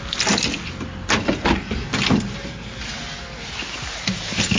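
Someone getting into a car: several knocks and clicks from the door and seat being handled, with rustling in between.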